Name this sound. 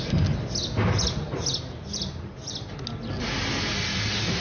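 hiss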